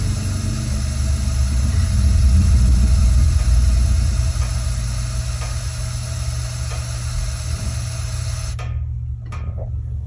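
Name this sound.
water heater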